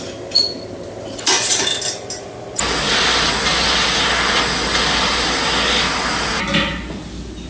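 Light metallic clinks and taps as a pressed-steel toy truck part is handled, then a handheld torch hisses steadily for about four seconds while its flame heats a thin sheet-steel tab, cutting off suddenly.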